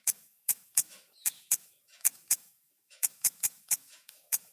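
Typing on a smartphone's on-screen keyboard: about a dozen faint, sharp clicks, one per key press, in an uneven run with a short pause midway.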